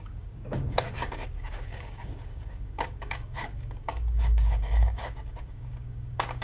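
Scissors snipping through stiff hard paper: irregular short snips and crunches with the sheet rustling as it is turned. A brief low rumble comes about halfway through.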